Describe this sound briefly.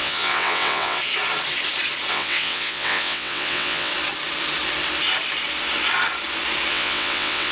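Belt grinder grinding a steel ulu blank cut from saw-blade steel, the piece held against the running abrasive belt to shape its profile.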